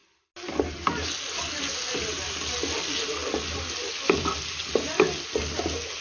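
Chopped onions sizzling in oil in a pot, starting a moment in as a steady hiss. A wooden spoon stirs them and knocks against the pot several times.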